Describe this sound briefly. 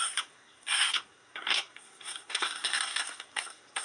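Metal barrel shroud of an Airmaks Katran air rifle being screwed back on by hand.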